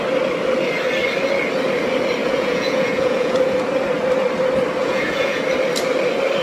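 Aristo-Craft Alco RS-3 G-scale model locomotive running along its track, heard from on board: a steady motor and gear hum with the running noise of wheels on rail, and one sharp click about five and a half seconds in.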